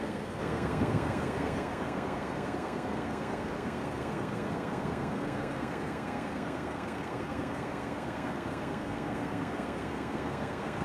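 Jet airliner engines running, a steady noise from an airliner landing and rolling out on the runway, with a brief swell about a second in.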